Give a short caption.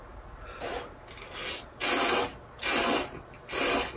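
A person slurping ramen noodles.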